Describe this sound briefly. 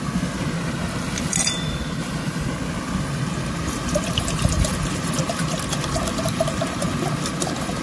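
Water poured from a plastic bottle into an empty brass kettle: a steady splashing stream with many small gurgling ticks.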